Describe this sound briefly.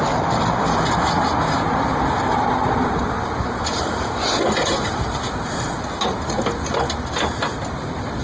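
Scattered metallic clicks and clinks of hand work on a steel mower frame, bolts and tools being handled and fitted, over a steady background hiss.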